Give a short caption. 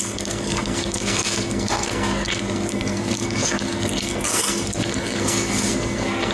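Wet squishing, sticky smacking and tearing as sauce-coated meat is pulled apart with plastic-gloved hands and bitten and chewed, with scattered clicks and a couple of louder smacks. A steady low hum runs underneath.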